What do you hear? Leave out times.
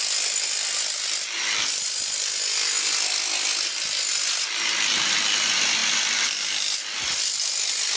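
Electric demolition hammer with a dust-shroud chisel chipping glazed saltillo tile off a concrete floor: rapid, steady hammering mixed with the crackle of breaking tile.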